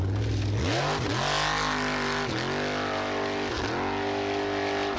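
Racing engine revving hard. Its pitch climbs and drops back sharply about four times.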